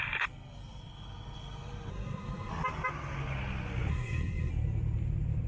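Engines of off-road 4x4s approaching along a dirt track, growing steadily louder, with two quick car-horn toots just before three seconds in.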